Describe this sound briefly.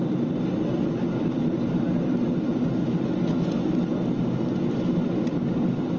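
Boeing 777-200 cabin at cruise, heard from a window seat over the wing: the steady low drone of the engines and rushing air.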